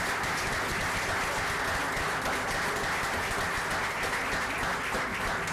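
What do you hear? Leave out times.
Audience and panel applauding after a talk ends: many hands clapping steadily together.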